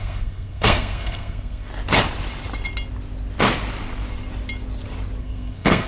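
A hand hoe chopping into the soil, four sharp strikes one to two seconds apart.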